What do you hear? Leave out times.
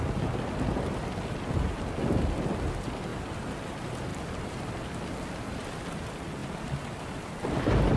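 Steady rain falling.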